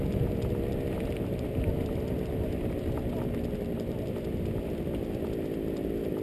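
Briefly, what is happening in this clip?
Mountain bike rolling downhill on a dirt road: a steady rumble of tyres and frame vibration with wind on the mounted camera's microphone. A humming tone drifts slowly up and down in pitch, and a few light knocks come from bumps in the track.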